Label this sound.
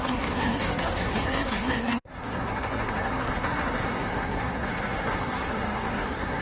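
diesel locomotive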